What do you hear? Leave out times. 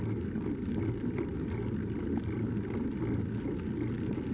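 Steady low rumble of wind buffeting a bike-mounted action camera's microphone, mixed with the rolling noise of a wide-tyred winter bike's tyres on a paved path.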